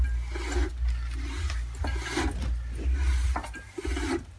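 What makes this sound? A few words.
stationary engine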